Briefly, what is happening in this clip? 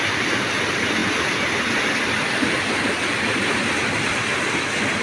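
River whitewater pouring over rocks into a pool below: a steady, unbroken rushing noise.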